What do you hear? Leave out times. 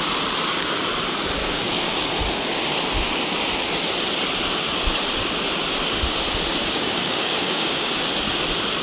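Small waterfall cascading into a pool of a mountain torrent: a steady, unbroken rush of falling water.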